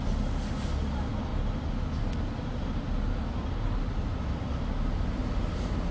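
Steady low engine rumble of a bus standing alongside, over the noise of street traffic.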